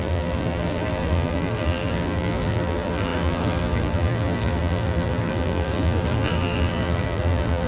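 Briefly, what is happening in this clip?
English Electric V12 diesel engine of a Class 37 locomotive running steadily at close range, a low even engine note.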